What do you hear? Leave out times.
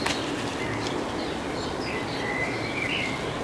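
Small birds chirping here and there over a steady outdoor hiss.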